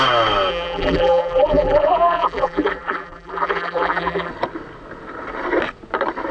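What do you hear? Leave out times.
Enduro motorcycle engine running with the throttle worked up and down as the bike pushes through tall grass.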